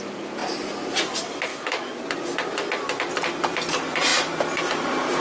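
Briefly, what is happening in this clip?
Irregular clicks and taps of hands handling the plastic chassis and parts of an opened Polytron DVD compo system.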